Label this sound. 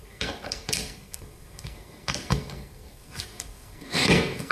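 ratchet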